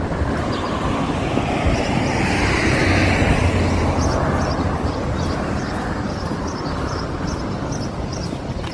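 A motor vehicle passing by, swelling to its loudest about two to three seconds in and then fading, over steady outdoor traffic noise.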